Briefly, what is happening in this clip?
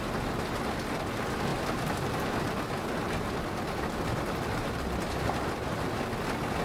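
Steady rain falling in a thunderstorm.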